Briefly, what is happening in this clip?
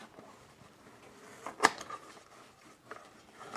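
Small parts and their packaging being handled: scattered rustling, small clicks and taps.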